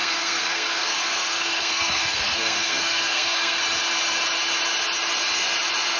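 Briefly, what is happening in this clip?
Electric drill running steadily as its bit bores into a wooden golok handle blank, a steady motor whine with a held tone.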